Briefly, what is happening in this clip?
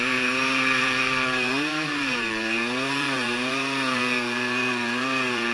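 Snow bike's engine revving up and down with the throttle while riding through deep powder, its pitch rising and falling over and over.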